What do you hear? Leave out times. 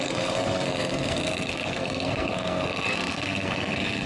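A dirt bike's engine running as it is ridden around a dirt track, its pitch rising and falling with the throttle.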